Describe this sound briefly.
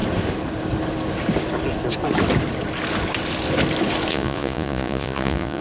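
Wind buffeting the microphone on an open boat, with water washing against the hull and a steady low hum. A few short sharp clicks and splashes come through as a hooked bass is lifted out of the water by hand.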